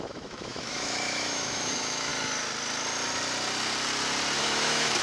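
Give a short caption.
Motorcycle engine running quietly and steadily.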